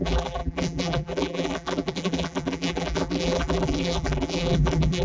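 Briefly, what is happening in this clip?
Hand deburring tool scraping around the edge of a drilled hole in a van's sheet-metal roof.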